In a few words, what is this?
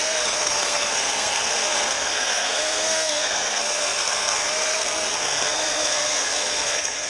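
chainsaw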